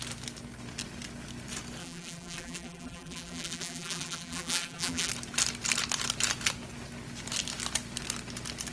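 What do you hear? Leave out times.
Plastic instant-ramen seasoning sachets crinkling as they are torn open and shaken out over the pot, in repeated short bursts, over a steady low hum.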